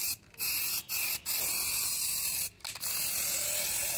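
Aerosol spray-paint can spraying in several hissing bursts, with short breaks between presses of the nozzle.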